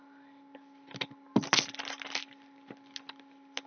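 Paper cross-stitch pattern booklet being handled and turned over in the hands: a burst of crackling and rustling about one and a half seconds in, then scattered light clicks.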